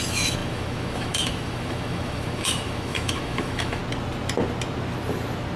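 T27 Torx T-handle tightening the cylinder head bolts of a RedMax backpack blower engine in a crisscross pattern: a few sharp metallic clicks and ticks at uneven intervals as the bit seats and the bolts are snugged down. A steady low hum runs underneath.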